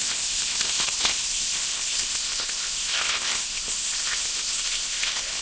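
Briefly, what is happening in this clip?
Plastic wrap crinkling and crisp lettuce leaves tearing and snapping off a head, in short scattered crackles.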